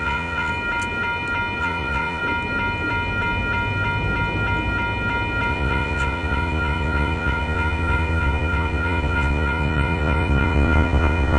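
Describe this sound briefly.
Double-headed DFT-class diesel-electric locomotives idling while standing: a steady low engine rumble with a constant high whine on top.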